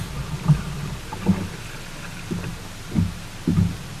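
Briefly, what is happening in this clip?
Water slapping and lapping against a boat's hull as it rocks at sea, an uneven low rumble with irregular soft knocks.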